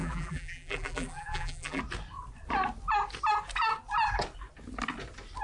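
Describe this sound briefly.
Sheep bleating.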